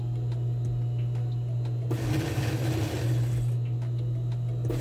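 Industrial sewing machine running with a steady motor hum, with two louder stretches of noise, one about one and a half seconds in and one near the end, as the skirt fabric is worked under the needle.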